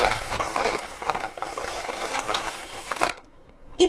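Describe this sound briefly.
Dry fallen leaves rustling and crunching under the wheels of a toy transporter truck as it is driven through them.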